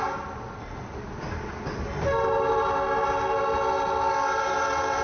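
Diesel locomotive air horn sounding a steady multi-note chord. The first blast cuts off just after the start, and after about two seconds of the train's low running rumble a second long blast begins and holds.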